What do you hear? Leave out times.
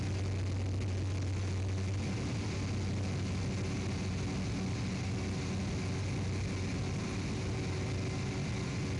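Single PT6A turboprop engine and propeller of a Cessna 208 Grand Caravan at takeoff power, heard inside the cabin through the takeoff roll and climb-out: a loud steady drone over a deep propeller hum.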